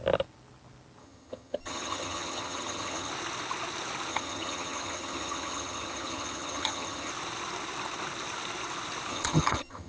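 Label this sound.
stream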